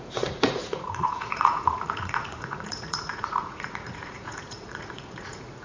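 A few sharp plastic clicks as the lid and mesh infuser of a glass iced-tea maker are lifted. From about a second in, brewed green tea drains from the infuser back into the jug in a quick patter that thins to sparse drips after a few seconds.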